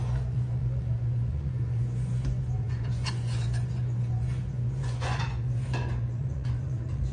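Spoon and chopsticks clicking against the ramen bowl and a small side dish a few times, over a steady low hum.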